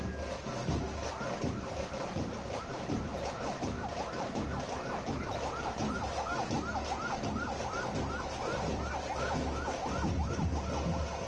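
A fast, siren-like wail that rises and falls about two to three times a second, growing clear a few seconds in, over loud steady drumming and crowd noise.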